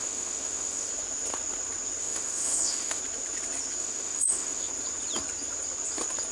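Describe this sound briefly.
An insect's steady high-pitched trill runs throughout.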